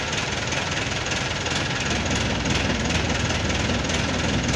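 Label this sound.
diesel engine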